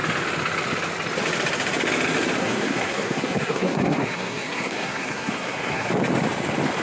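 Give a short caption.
Several go-kart engines running as the karts drive along the track, the engine noise swelling and fading with many short loud bursts.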